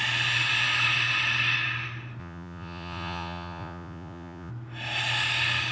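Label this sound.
breathing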